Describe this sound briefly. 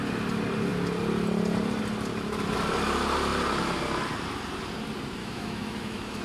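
Traffic noise heard from a moving motorcycle: the bike's engine running under road and wind noise.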